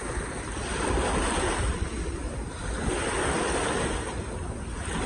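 Small lake waves lapping and washing up onto a sandy shore, swelling twice, with wind rumbling on the microphone.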